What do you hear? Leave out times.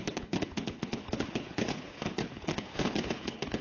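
Fireworks display.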